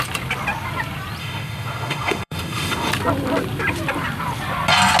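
Chickens clucking, with one loud squawk near the end.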